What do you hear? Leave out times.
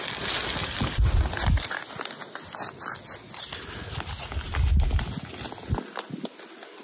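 A metal spoon stirring and scraping ground beef in a stainless steel skillet over a campfire, with quick clicks and taps of spoon on pan and a brief metallic ring, over a light sizzle.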